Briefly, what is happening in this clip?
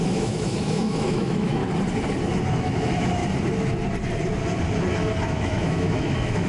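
Keisei 3050-series and 3100-series electric commuter trains passing close by one after the other, with a loud, steady noise of wheels on rails.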